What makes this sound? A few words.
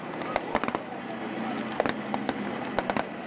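gunfire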